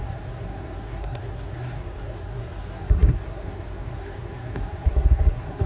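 Computer keyboard keystrokes typing into a browser's address bar: one dull tap about three seconds in, then a quick run of taps over the last second or so. A faint steady electrical hum runs underneath.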